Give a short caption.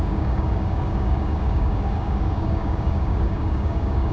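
Steady running noise inside the driver's cab of a DB class 442 (Bombardier Talent 2) electric multiple unit under way: a continuous low rumble of wheels on track, with a faint steady high whine.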